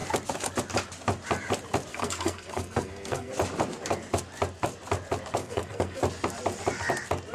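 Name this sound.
chicken wings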